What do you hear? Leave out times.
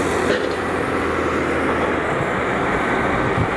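Diesel engines of two tractors, a Valtra and a Case IH, working under load as they push and spread grass silage with front buckrakes on the clamp. The engine note is steady and shifts up and down as they drive on and off the pile.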